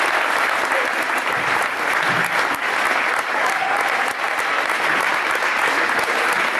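Crowd applauding in a gymnasium, with a few voices calling out over the clapping. The applause begins to die away at the very end.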